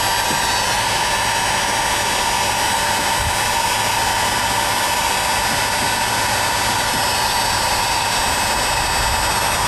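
Electric heat gun running steadily: a constant rushing hiss from its fan with a steady whine underneath. It is blowing hot air onto a crack in a polyethylene kayak hull to soften the plastic for welding.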